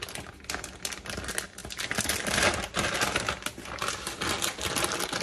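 Plastic bag of shredded cheese crinkling as it is handled, a rapid irregular crackle.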